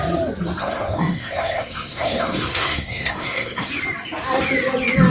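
Birds calling: a run of short chirping calls, many of them falling in pitch, with two sharp clicks about two and a half and three and a half seconds in.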